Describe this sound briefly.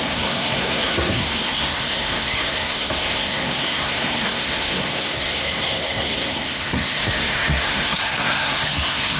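Vacuum cleaner running steadily, with a few sharp clicks and ticks through the run.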